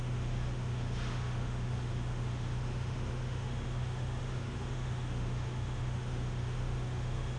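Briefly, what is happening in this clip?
Semi-truck's diesel engine running with a steady low drone, heard from inside the cab, with a few faint short clicks and hisses.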